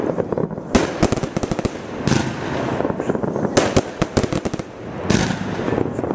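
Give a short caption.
Aerial fireworks display: a rapid, unbroken barrage of shell bursts and crackling.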